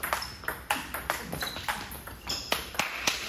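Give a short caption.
A table tennis ball clicking off paddles and bouncing on the table, a quick run of sharp ticks.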